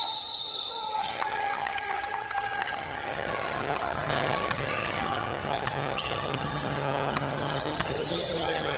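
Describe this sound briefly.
Basketball game in a large gym: the ball bouncing on the hardwood floor and players and spectators calling out, all echoing in the hall.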